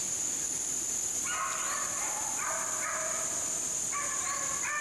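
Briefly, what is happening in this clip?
A pack of beagles baying on a rabbit trail, several hounds giving tongue in quick overlapping calls.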